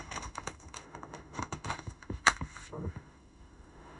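Alphabet letter stickers being peeled off a paper sticker sheet and handled: faint, quick crackles and clicks, with one sharper click about two and a half seconds in.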